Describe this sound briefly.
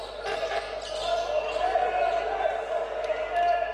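Basketball game sound in a large hall: a ball bouncing on the hardwood court, with players' and spectators' voices.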